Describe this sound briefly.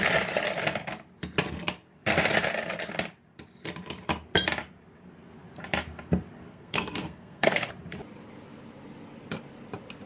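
Light clinks and taps of a glass dessert plate and cookies being handled on a stone countertop.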